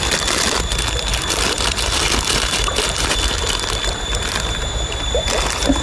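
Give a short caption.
Shallow river running steadily over rocks.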